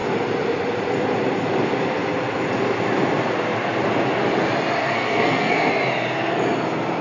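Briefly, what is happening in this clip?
Seoul Subway Line 3 new-type train with Dawonsys IGBT traction inverters accelerating out of an underground station, heard through platform screen doors.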